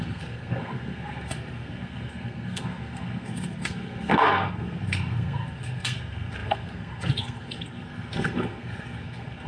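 Water spinach (kangkong) being picked over in a sink of soaking water: scattered small snaps and splashes of stems and wet leaves, with one louder splash about four and a half seconds in, over a low steady hum.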